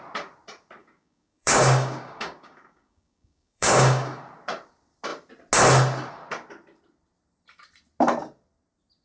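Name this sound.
pistol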